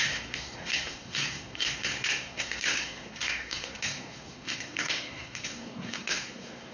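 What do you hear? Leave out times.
Pepper mill grinding white pepper.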